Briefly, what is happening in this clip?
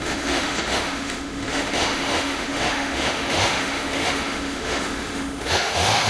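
A kitten eating wet cat food noisily, with rapid wet chewing and smacking, the buzzsaw-like eating noise of a hungry kitten.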